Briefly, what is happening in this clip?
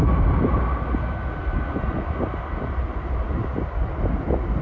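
Boeing 757 taking off.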